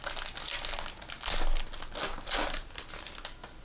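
Foil trading-card pack being torn open and its wrapper crinkled, in several short, sharp rustles, the loudest about one and a half seconds in.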